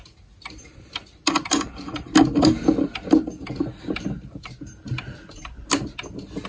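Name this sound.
wall clock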